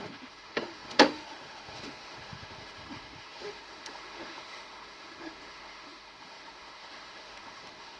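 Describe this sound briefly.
Steady rush of river water around an aluminium boat.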